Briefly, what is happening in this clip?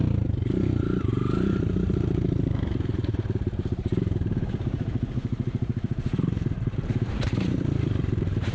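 Enduro motorcycle engine running under load on a trail, its pitch wavering up and down with the throttle.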